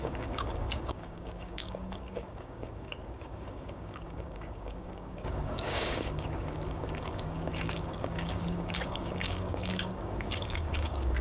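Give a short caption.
Close-miked chewing and biting of chicken satay and compressed rice cake (nasi himpit), with many short wet mouth clicks throughout.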